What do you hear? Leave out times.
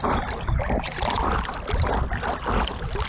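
A Labrador retriever swimming, its strokes splashing and sloshing water close to the GoPro it is wearing in irregular, choppy bursts.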